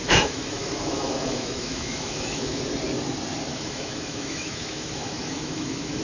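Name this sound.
crow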